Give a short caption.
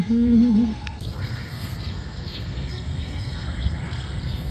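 Outdoor garden ambience.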